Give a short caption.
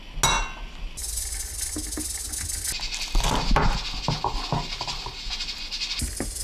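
Chef's knife chopping a green onion on a wooden cutting board.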